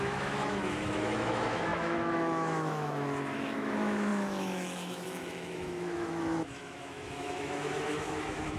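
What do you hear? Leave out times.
Historic race cars at speed, among them Porsche 906 Carrera 6s with their 2-litre flat-six engines, revving hard as they pass one after another.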